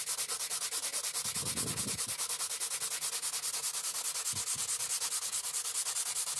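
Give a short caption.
Steel being hand-sanded with abrasives, in two takes. First comes a steady, finely rhythmic sanding of the fly press's steel frame.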